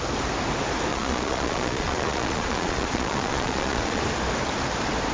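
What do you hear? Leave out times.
A small mountain creek tumbling over a short cascade into a pool: a steady rush of whitewater.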